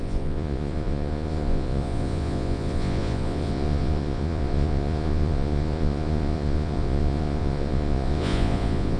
Sound effects > Vehicles
A binaural recording of a car wash. Recorded with the sound professionals miniature binaural microphones and Zoom H2E
3d, binaural, car, carwash